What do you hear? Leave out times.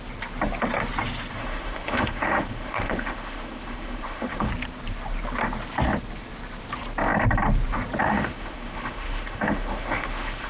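Sprint kayak being paddled.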